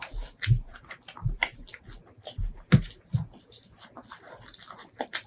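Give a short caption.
Close-miked eating sounds of chicken biryani eaten by hand: wet chewing, lip smacks and sharp mouth clicks in quick, uneven succession.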